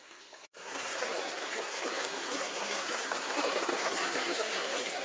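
Fast-flowing river floodwater rushing and churning around people wading waist-deep through it. The sound comes in abruptly about half a second in and then stays steady.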